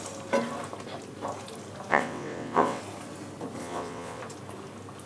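A spatula stirring thick paneer gravy in a nonstick frying pan: about eight irregular scrapes and soft knocks against the pan, with wet squelching of the gravy between them.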